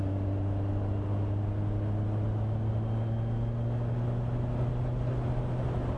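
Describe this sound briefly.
Yamaha XJR1200's inline-four engine running steadily under way at road speed, its pitch creeping slowly up in places, with wind rushing over the microphone.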